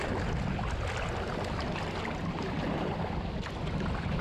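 Wind buffeting the microphone over choppy lake water, with small waves lapping at the shore: a steady rushing noise with a low rumble.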